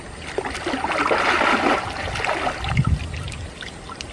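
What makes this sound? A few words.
water splashing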